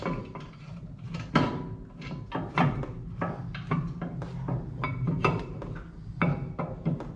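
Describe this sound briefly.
Irregular metal clinks and knocks of hand work on a car's front brake hub: caliper bracket bolts being refitted behind the rotor.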